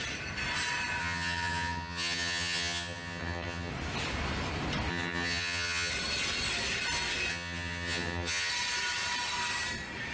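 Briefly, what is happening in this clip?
A freight train of covered hopper cars rolling past: a steady rumble of wheels on rail, with high-pitched wheel squeal that comes and goes several times.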